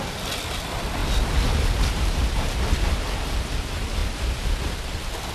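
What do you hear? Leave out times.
Water jetting from a garden hose spray nozzle, hissing and spattering against a car's bodywork and the wet concrete driveway.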